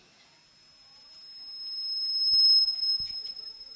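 A high-pitched whistle of microphone feedback through the sound system, one steady pitch that swells to loud about two and a half seconds in and then fades, with a couple of low knocks from microphone handling.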